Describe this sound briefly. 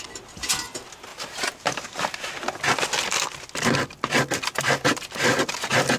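Objects being handled: an irregular run of clinks, knocks and rustling.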